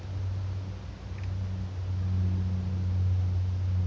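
A steady low electrical hum, with one faint tick about one and a half seconds in.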